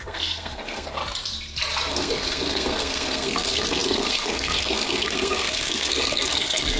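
Apple cider streaming out of a plastic siphon tube and splashing into a metal stockpot partly full of cider. The stream gets louder about one and a half seconds in and then runs steadily.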